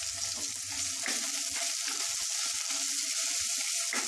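Chopped onion, garlic and whole spices sizzling in hot oil in a nonstick kadai with a steady hiss. A wooden spatula starts stirring the pan near the end.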